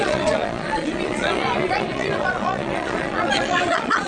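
Steady chatter of many students talking at once in a crowded school cafeteria, with no single voice standing out.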